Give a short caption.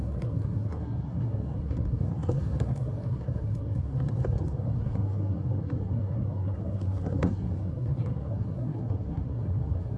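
A 2011 NABI 40-SFW transit bus with a Cummins ISL9 diesel engine and ZF Ecolife six-speed automatic transmission, running with a steady low rumble. Scattered sharp clicks and rattles come through over it.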